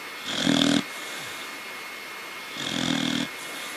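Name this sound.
dog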